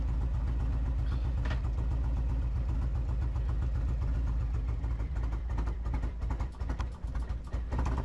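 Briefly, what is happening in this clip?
Harley-Davidson Milwaukee-Eight V-twin engine idling, loud and steady.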